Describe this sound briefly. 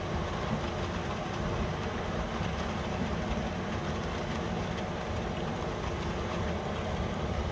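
Model train of flat wagons rolling along the layout track behind a Bachmann Class 66 model locomotive: a steady rolling rumble of small wheels on the rails, with a few faint clicks.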